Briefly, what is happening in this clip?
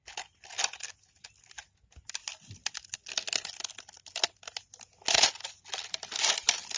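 Scissors snipping through a thin plastic bottle, and the cut plastic crackling as it is bent and handled: a dense run of snips and crinkles.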